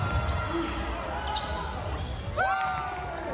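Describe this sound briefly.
Basketball game sounds in a large gym: a ball bouncing on the hardwood floor and short high squeaks of sneakers on the court, over the chatter of the crowd.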